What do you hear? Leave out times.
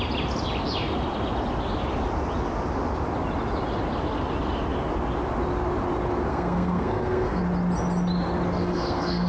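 Birds calling over a steady outdoor hiss.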